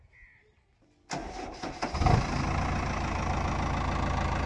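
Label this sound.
backhoe loader engine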